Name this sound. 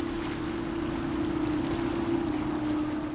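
waterside ambience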